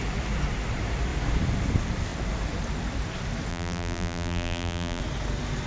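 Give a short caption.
Steady traffic noise from a busy multi-lane city road: a constant hiss over a low rumble.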